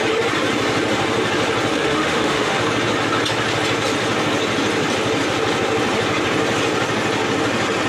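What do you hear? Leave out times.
Engine-driven brick-crushing machine running steadily, breaking bricks into chips, with a few sharp knocks now and then.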